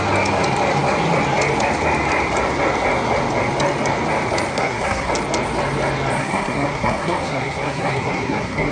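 Large-scale model steam locomotive running along garden railway track toward the listener: a steady mechanical running noise with sharp clicks from the wheels and track. In the second half a rhythmic high hiss comes about twice a second.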